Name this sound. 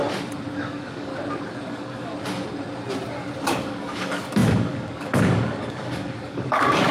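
bowling ball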